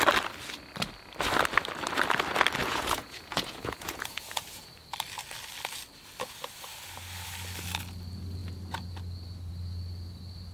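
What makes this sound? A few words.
stuff sack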